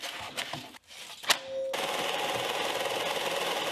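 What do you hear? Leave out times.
A hand saw cutting through a hardwood board with quick back-and-forth strokes, in several bursts.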